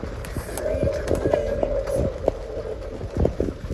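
Irregular hollow wooden knocks and clatter over a steady hum, heard from inside a car as its tyres roll onto the plank deck of a wooden covered bridge.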